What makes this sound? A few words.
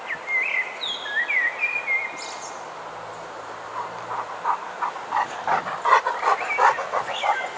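dog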